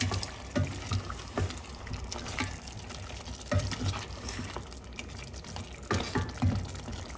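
Wooden spoon stirring chicken pieces frying in oil in a steel pot, knocking against the pot again and again over a soft sizzle, while the chicken and spices are being sautéed. Near the end a glass lid is set on the pot and the sizzle falls quieter.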